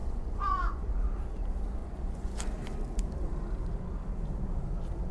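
One short animal call about half a second in, over a steady low rumble, with a couple of faint clicks later on.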